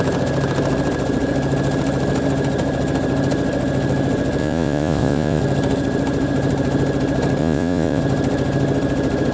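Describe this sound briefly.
Domestic electric sewing machine stitching continuously at a steady speed, with a constant high whine.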